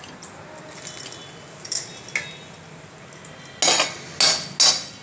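A metal spoon scraping and stirring seeds in oil in a kadai, in sharp strokes about two a second from about three and a half seconds in. Before that come a few light clinks, two of them sharper a little over one and a half seconds in.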